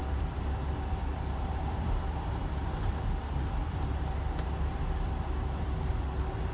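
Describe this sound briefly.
Inside a truck cab while driving: the engine's steady low drone mixed with tyre and road rumble, at an even pace throughout.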